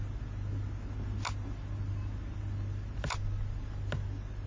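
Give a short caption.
Computer mouse clicking: about eight short sharp clicks, some in quick pairs, over a faint low steady hum.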